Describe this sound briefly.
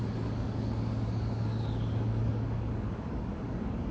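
Steady low hum inside a Sotetsu 8000 series commuter car standing at a station, from the car's onboard equipment and air conditioning.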